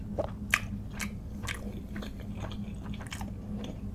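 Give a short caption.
Fingers squishing and stirring panta bhat, cooked rice soaked in water, in a terracotta bowl: wet clicks and squelches.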